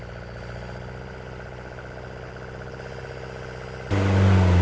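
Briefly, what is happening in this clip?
Suzuki Jimny's engine idling steadily, its pitch wavering slightly.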